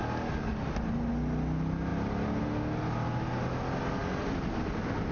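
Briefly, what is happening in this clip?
C5 Corvette's V8 heard from inside the cabin while driving, with road noise.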